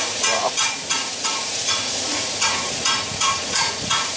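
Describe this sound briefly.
Keema sizzling in desi ghee on a large flat tawa, while a metal spatula repeatedly clanks and scrapes against the tawa as the mince is stirred and chopped.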